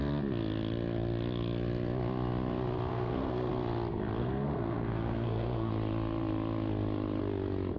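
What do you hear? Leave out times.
Honda CRF125F's single-cylinder four-stroke engine heard from on board the bike, its revs climbing and dropping again and again as it shifts through the gears and slows for corners on a dirt motocross track.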